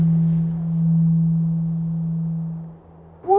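A single low sustained drone tone from the score, swelling and easing, then fading out about two and a half seconds in. Near the end, voices start chanting the clock count of the game.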